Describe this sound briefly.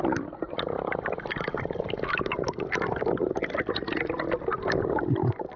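Water rushing and gurgling over an action camera's waterproof housing as a spearfisher swims underwater.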